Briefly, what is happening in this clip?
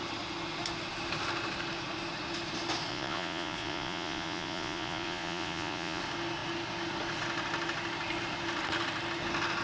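Airliner cabin noise as the jet taxis after landing.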